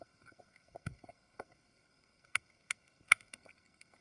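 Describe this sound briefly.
Muffled underwater sound heard through a camera housing.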